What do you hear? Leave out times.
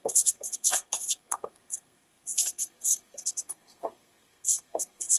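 Handwriting: a pen scratching out short strokes in quick irregular bursts, with brief pauses between groups, as an integral is written out.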